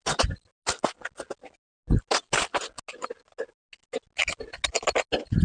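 Digging in soil at the base of a banana sucker: short scrapes and knocks of a spade and a small hand tool in the earth, with a denser stretch of scraping and dull thuds about five seconds in.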